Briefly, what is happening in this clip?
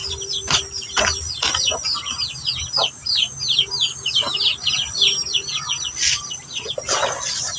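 Small birds chirping in rapid runs of short, high, falling notes over a steady high insect whine, with scattered sharp clicks and taps throughout.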